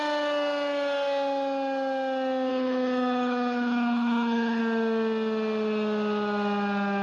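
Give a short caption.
Federal Signal 2001-130 rotating electromechanical outdoor warning siren sounding its steady alert tone.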